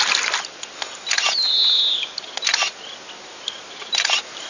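A camera shutter fires three times, about a second and a half apart, as the caught carp is photographed. Between the first two shots a bird gives one short falling whistle.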